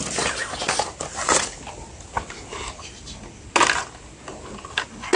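Small cardboard boxes of deworming tablets being handled and shuffled, with faint rustling of packaging and a few short scuffs, several close together near the end.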